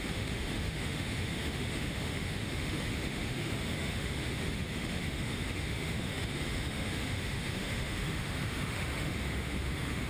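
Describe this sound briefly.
Airflow rushing over a camera mounted on the wing of a Van's RV-8A light aircraft in flight.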